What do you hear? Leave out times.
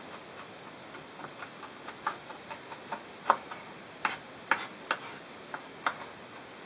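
Chef's knife tapping against a wooden cutting board while mincing garlic: irregular light taps with a few sharper, louder ones, over a steady hiss.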